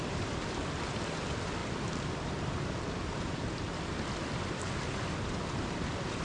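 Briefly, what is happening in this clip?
Steady rushing of flowing river water, an even noise that holds at one level throughout.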